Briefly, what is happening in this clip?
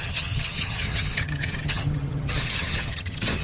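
Spray paint hissing out in bursts.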